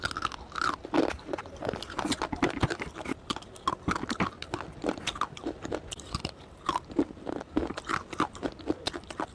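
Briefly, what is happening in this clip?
Close-up crunching bites and chewing of hard, chalky blocks: rapid dry crackles and crunches in quick succession.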